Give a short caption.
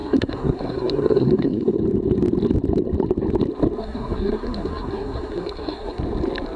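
Muffled, steady underwater rumble recorded by a camera below the surface, with scattered faint clicks.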